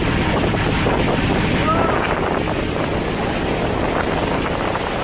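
Wind buffeting the microphone and water rushing past a speedboat moving at speed across a lake, a steady noisy rush.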